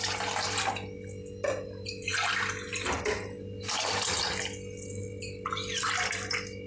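Water poured from a steel tumbler into a pressure cooker of rice and coconut milk, in four short pours with pauses between, and a couple of short clicks of metal in the gaps.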